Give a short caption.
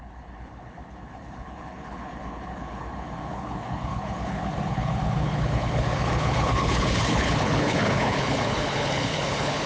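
Locomotive-hauled freight train of tank wagons passing.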